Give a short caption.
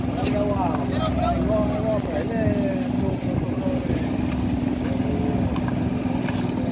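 A fishing boat's engine running with a steady, even hum.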